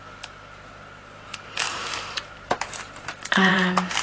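Handling of small plastic bags and parts: a few light clicks, a short plastic rustle about two seconds in, then a sharp click, followed near the end by a brief low hum lasting about half a second.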